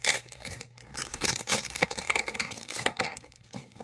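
Plastic packaging crinkling and tearing as a pack of perm rods is opened by hand, a busy, irregular crackle with a sharp loud crackle just after the start.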